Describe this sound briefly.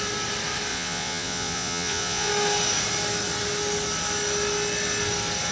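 Walkera V120D02 micro RC helicopter in flight: its electric motors and spinning rotor blades make a steady whine over a whirring hum, the pitch wavering slightly as it manoeuvres.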